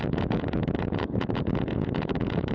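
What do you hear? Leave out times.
DF velomobile rolling at about 40 km/h on asphalt: a steady rumble of tyres and road noise through the shell, with rushing air.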